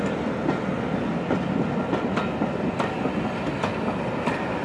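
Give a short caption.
A diesel-hauled passenger train passing close by, led by a Class 33 locomotive whose engine is working as it pulls out.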